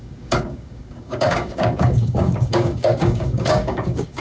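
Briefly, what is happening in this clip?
A hand screwdriver driving a power-supply mounting screw into a steel computer case: faint clicking and scraping of the screw and the driver tip on metal.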